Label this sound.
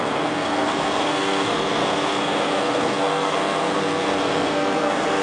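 gyroplane engine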